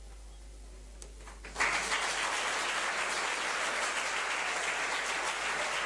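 Audience applause breaks out suddenly about one and a half seconds in, after a short hush with only a steady low hum, and keeps going.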